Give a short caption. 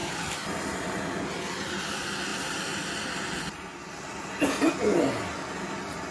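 Hand-held gas torch burning with a steady hiss while heating copper pipe fittings for soldering.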